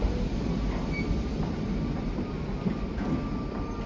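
Freight train passing through, its wagons rolling by on the rails in a steady, dense noise, with a few short, faint wheel squeals.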